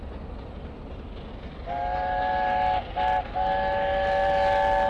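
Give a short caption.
LNER A4 Pacific steam locomotive 4464 Bittern approaching with a passenger train, its rumble slowly building.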